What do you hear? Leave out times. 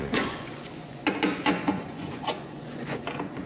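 Irregular light clicks and knocks, a dozen or so.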